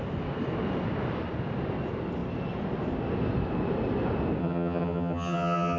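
Jet aircraft passing overhead: a steady, slowly swelling rumble with a faint high whine. Near the end, a high-pitched voice cries out briefly.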